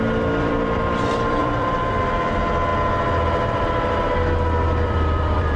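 Chevrolet S-10 drag truck's engine heard from inside the cab, running at low revs with its pitch slowly falling as the truck slows down.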